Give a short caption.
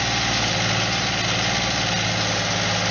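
Deutz F3L1011F three-cylinder diesel engine of a Vermeer LM42 utility plow running steadily.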